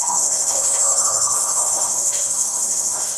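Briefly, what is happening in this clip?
Steady, high-pitched chorus of summer insects in the orchard trees, with a few scattered sharp taps.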